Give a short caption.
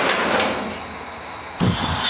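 Rolls-Royce Merlin V12 engine running through a Beaufighter IIF-style exhaust manifold, a steady note without speech.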